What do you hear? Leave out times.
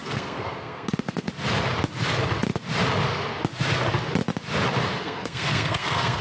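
Daytime fireworks display.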